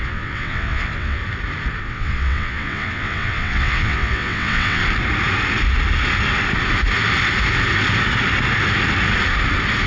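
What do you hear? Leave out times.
Wind rushing over the microphone of a camera carried by a downhill skier, with low gusty buffeting, over a steady hiss of skis sliding on snow.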